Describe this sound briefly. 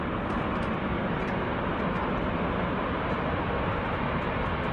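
Jet roar of a B-52H Stratofortress's eight turbofan engines at high power as the bomber rolls down the runway, growing slowly louder as it comes closer.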